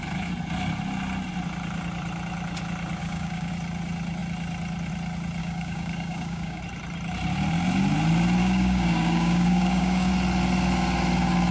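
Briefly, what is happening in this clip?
Sonalika DI 745 III tractor's diesel engine running steadily.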